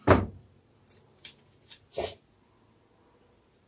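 Two short breathy vocal noises from a man, the louder about a third of a second in and a second just after two seconds, with a few faint ticks of wire handling between them; then near silence.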